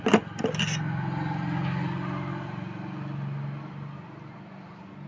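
Sharp metallic clicks as a metal clamp is fitted over a new IGBT on a welding-inverter circuit board, then a low motor-like hum that swells and fades over about three seconds.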